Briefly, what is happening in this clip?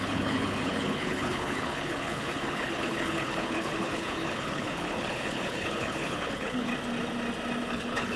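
Concrete mixer truck's diesel engine running steadily as the truck reverses slowly, with a low hum and steady mechanical noise.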